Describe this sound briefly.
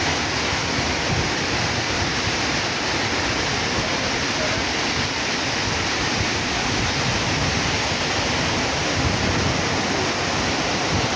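Heavy rain pouring down in a storm, a steady dense hiss, with gusts of wind buffeting the microphone now and then.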